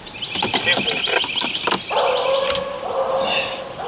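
Hounds baying in the distance, with one long held bawl starting about two seconds in, over birds chirping. A few sharp snaps of sticks or leaves come in the first two seconds.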